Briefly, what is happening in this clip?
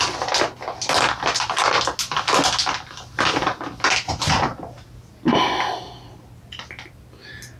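Clear plastic packaging bag crinkling and tearing as it is pulled open by hand.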